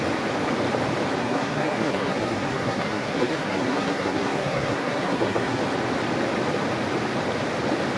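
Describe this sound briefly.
A small river rushing over a low rock ledge and through shallow riffles: a steady, even splashing rush of water.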